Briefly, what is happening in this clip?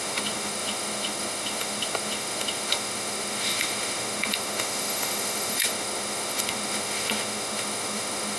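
Front-panel push buttons of an HP 54540A oscilloscope being pressed during its keyboard self-test.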